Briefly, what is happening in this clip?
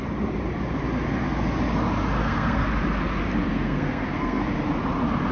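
A tram passing in the street.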